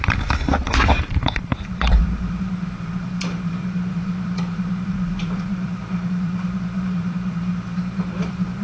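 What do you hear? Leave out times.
Handling noise from a carried action camera.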